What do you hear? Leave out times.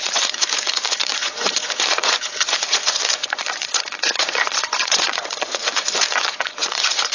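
Scissors snipping through a sheet of printed paper.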